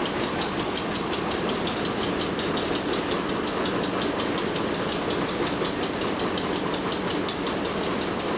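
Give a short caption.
Large stationary diesel engine running with a fast, even beat.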